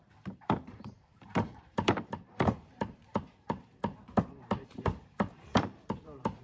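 Knife chopping raw pork on a chopping board to mince it for the salad: a steady run of sharp chops, about three a second.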